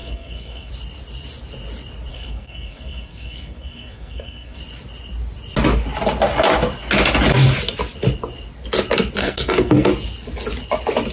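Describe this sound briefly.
Skincare bottles and small items being handled and set down on a wooden desk.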